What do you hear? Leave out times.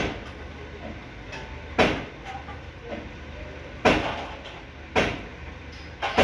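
Socket wrench working bolts on a diesel engine's timing cover.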